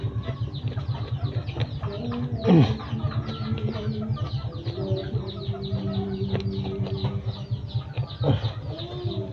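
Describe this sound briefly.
Chickens clucking in the background while a man chews a mouthful of eggplant close to the microphone, over a steady low pulsing hum.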